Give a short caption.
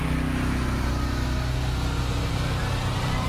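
Fire trucks driving past with sirens.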